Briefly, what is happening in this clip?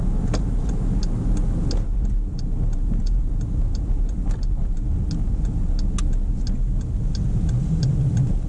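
Jeep engine and road noise heard from inside the cabin while towing a travel trailer.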